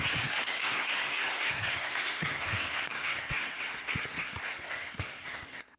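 Audience applauding, thinning out and then cutting off abruptly near the end.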